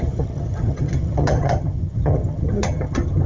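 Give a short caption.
Steel cattle squeeze chute with a calf in the headgate: a few sharp metal clanks and knocks.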